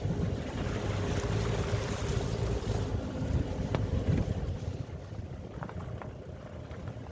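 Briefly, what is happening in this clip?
Car engine running as the car drives along a muddy, rutted track, its note rising and falling, over a steady rush of tyre and wind noise.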